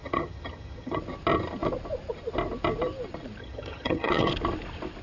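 Handling noises on a small aluminium boat: scattered knocks and rattles, then one loud thump about four seconds in.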